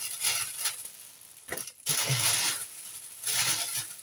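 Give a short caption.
Clear plastic packaging of a cross-stitch kit crinkling and rustling in several short bursts as it is handled.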